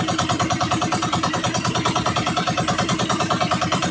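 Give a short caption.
Small boat engine running steadily at constant speed, an even rapid chugging beat that does not change.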